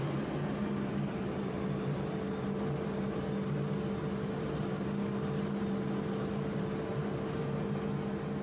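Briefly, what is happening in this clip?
Tractor engines and a tractor-driven corn silage harvester running steadily while chopping corn: a dense, even mechanical drone with a constant hum and whine.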